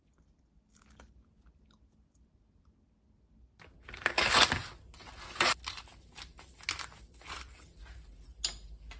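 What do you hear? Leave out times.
Food preparation handling sounds.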